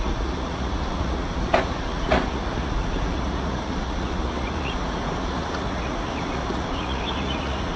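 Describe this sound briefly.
Steady outdoor city ambience: a low rumble of distant traffic.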